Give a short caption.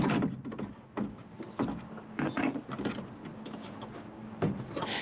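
Scattered knocks and clunks as a 2021 Ram Power Wagon tail light is worked loose and pulled straight back out of its mount.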